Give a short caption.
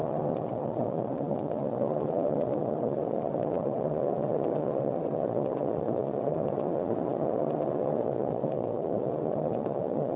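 Heavy rain pelting a car's roof and windscreen, heard from inside the cabin: a steady, dense, muffled noise with faint ticks of single drops.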